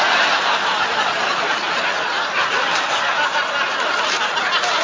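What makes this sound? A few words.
audience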